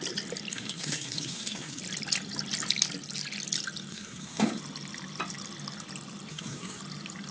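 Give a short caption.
Water running from a bathroom tap into a sink, splashing as a hand is rubbed under the stream.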